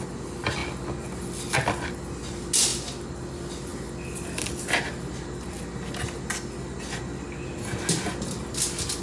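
A knife cutting sausage into chunks on a wooden cutting board: scattered knocks and taps of the blade on the board, the sharpest about two and a half seconds in, over a faint steady hum.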